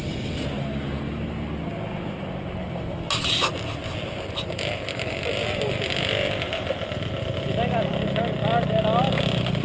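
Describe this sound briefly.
ATV engine idling steadily.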